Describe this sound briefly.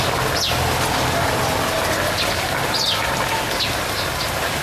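Birds chirping now and then over a steady low background noise.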